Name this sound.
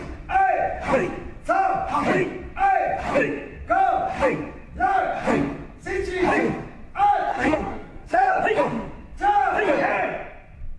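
shouting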